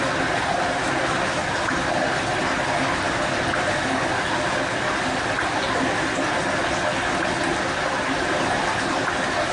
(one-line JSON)
{"title": "Mont-Saint-Guibert, Belgique - Sewer", "date": "2016-02-14 20:53:00", "description": "A sewer sound during rain time. I was using the two microphones on the manhole. Night. Rain. Strange posture... in fact very strange posture I could say ! The cops went, had a look on me and... they didn't stop :-D", "latitude": "50.63", "longitude": "4.61", "altitude": "82", "timezone": "Europe/Brussels"}